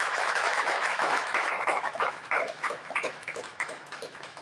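Audience applauding, loudest in the first couple of seconds, then thinning out and dying away near the end.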